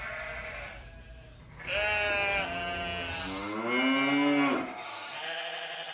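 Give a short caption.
Farm animal bleating: a run of about six long, wavering calls one after another, the last one fainter.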